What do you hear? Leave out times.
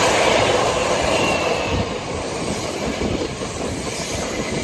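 Hankyu electric train passing close by.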